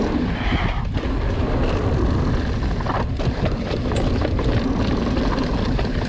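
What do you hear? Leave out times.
Wind buffeting a bike-mounted camera's microphone as a mountain bike rides fast down a dirt trail, with its knobby tyres rolling on the dirt and occasional knocks as the bike goes over bumps. The noise stays loud and steady apart from a few brief dips.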